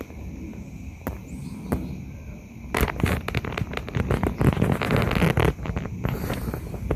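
Crackling rustle of tent fabric and bedding as someone shifts about inside a nylon tent, densest for about three seconds starting about three seconds in.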